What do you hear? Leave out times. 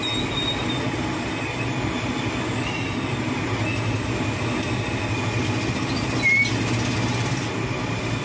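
Sabudana vadas deep-frying in a kadhai of hot oil: a steady sizzling hiss.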